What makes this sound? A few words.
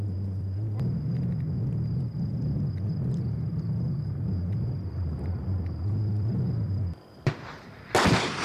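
gunfire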